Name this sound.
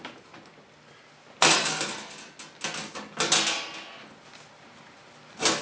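workshop tools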